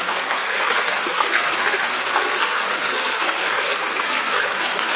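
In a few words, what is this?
stream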